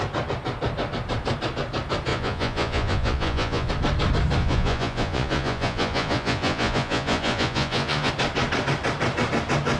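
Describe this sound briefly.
K-36 narrow-gauge steam locomotive working hard toward the listener.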